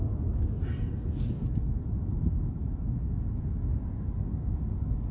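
Steady low rumble of a car's engine and road noise heard inside the cabin, with a brief faint hiss about a second in.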